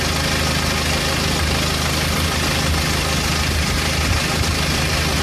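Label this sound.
vehicle engine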